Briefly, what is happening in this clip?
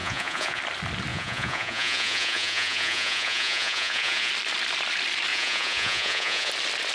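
Chicken frying in hot oil in an iron kadai: a continuous sizzle with scattered sharp pops.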